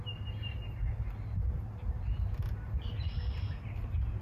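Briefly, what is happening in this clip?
Outdoor ambience: a low, uneven rumble.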